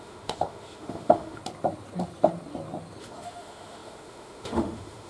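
Dry bamboo splints of a hand-woven fish trap clicking and rattling as they are handled and fitted, a quick run of sharp taps in the first half, then a single louder knock about four and a half seconds in.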